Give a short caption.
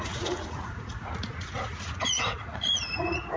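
Yellow Labrador whining while held on a short lead.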